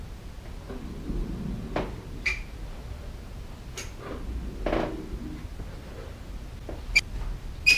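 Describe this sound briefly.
A hand caulking gun laying beads of glue.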